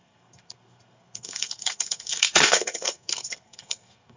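A trading card pack wrapper being torn open and crinkled by hand: a run of crackling, with one loud rip a little past halfway.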